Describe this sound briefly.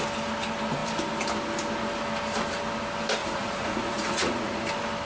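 Scattered light clicks and taps of hands and kitchen utensils at work on food.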